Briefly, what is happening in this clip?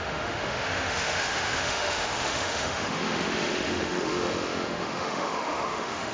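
Jet airliner noise from a Boeing 737-800 landing on its CFM56-7B turbofans.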